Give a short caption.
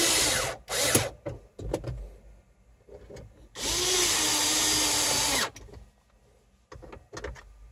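Cordless drill/driver running in bursts as it drives the screws that hold a center-console trim panel.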